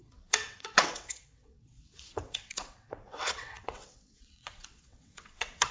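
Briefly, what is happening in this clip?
Irregular clicks, taps and knocks from a circuit board and acrylic front panel fitted with toggle switches being turned over and handled on a cutting mat.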